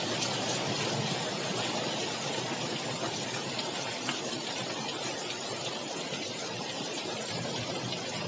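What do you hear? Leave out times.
Heavy rain pouring steadily in a windy storm.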